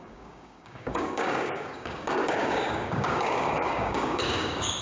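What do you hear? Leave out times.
Squash rally: the ball cracking off rackets and smacking the walls and floor in quick succession, every hit echoing around the enclosed court.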